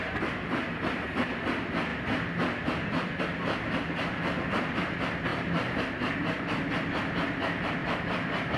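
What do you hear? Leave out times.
Steam-hauled train running, with a fast, regular beat of exhaust and wheel noise.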